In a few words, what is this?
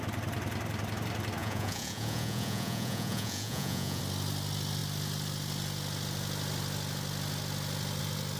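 tractor engine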